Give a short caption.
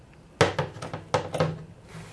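Small metal parts clicking and clinking as a brass airsoft hop-up chamber is worked off its inner barrel.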